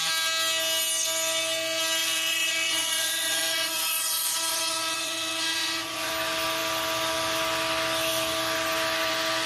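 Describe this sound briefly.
Table-mounted router running at speed, its bearing-guided bit cutting wood as the piece is fed around a hardwood guide; the cutting noise comes and goes over a steady motor whine.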